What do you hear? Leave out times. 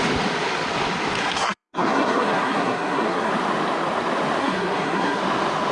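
Stream water running steadily over stones, a continuous rushing.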